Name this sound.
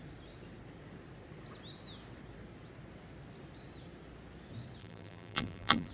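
chopping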